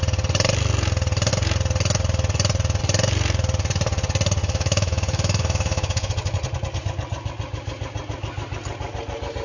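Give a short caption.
Royal Enfield 350 single-cylinder engine revving through a stainless steel free-flow silencer whose baffle has just been adjusted with an Allen key to change the exhaust note.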